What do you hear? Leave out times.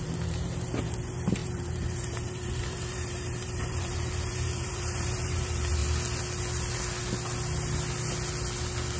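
Coiled gopchang (intestines) sizzling steadily as it fries in a hot frying pan, with a few sharp clicks of metal tongs turning it.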